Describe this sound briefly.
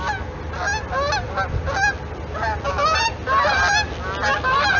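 A flock of Canada geese honking continuously as they fly overhead, many calls overlapping.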